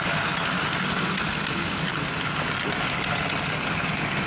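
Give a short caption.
00 gauge model train running on its track.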